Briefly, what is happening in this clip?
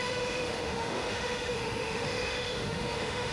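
Double-stack intermodal freight cars rolling past close by: a steady rumble of steel wheels on rail, with the wheels squealing in a held tone and higher wavering whines over it.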